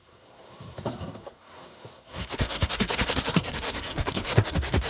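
Hand scraping and brushing thick frost off the inside of an insulated ice-shelter's fabric wall: a fast, rough scratching that starts a couple of seconds in and keeps going.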